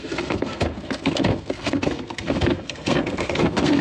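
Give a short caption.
Old push-fit plastic waste pipe being pulled and worked out through a hole in the wall under a sink: a dense run of knocks and scrapes of plastic against the wall and cupboard.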